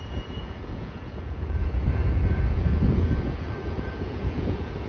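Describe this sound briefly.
Metra bilevel commuter cars rolling past on the rails as the train pulls away, a steady wheel-on-rail rumble with rapid clacking.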